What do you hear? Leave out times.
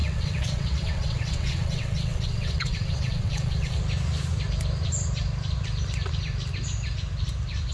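Outdoor ambience.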